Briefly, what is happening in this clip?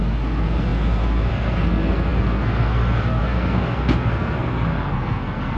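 Steady low rumble of a large vehicle engine going by.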